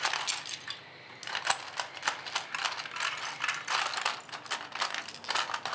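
Plastic Lego bricks clattering and clicking against each other and the baseplates as hands rummage through a pile of them, in quick irregular clicks with a brief lull about a second in.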